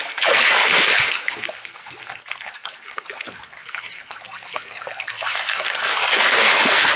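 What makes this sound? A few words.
fish splashing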